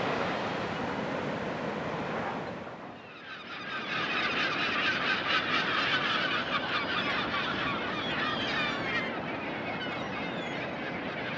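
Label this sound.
seabirds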